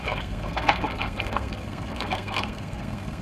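A metal teaspoon scooping powdered gelatine out of its small packet: a few faint scattered ticks and scrapes.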